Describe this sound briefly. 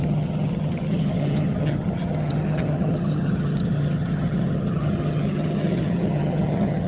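Jet ski engine running steadily at low speed, an even drone.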